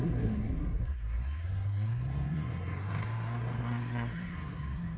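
Old Ford pickup's engine revving under throttle. The pitch sags slightly, climbs again about two seconds in, holds, then falls away near the end.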